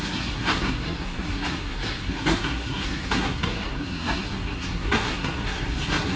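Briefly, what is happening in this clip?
A long freight train of enclosed car-transporter wagons rolling past at steady speed. Its wheels give a continuous clickety-clack over the rail joints on top of a low rumble.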